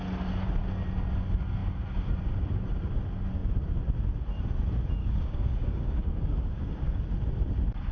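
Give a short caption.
Kubota DC108X rice combine harvester running, a steady diesel engine drone under the noise of its working machinery.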